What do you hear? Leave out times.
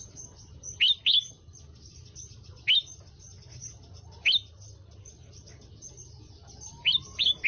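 Red-whiskered bulbul calling.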